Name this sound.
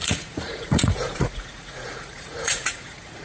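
tent pole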